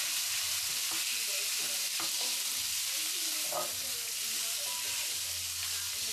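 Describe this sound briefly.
Pieces of meat sizzling in a frying pan on a gas hob, stirred with a wooden spoon.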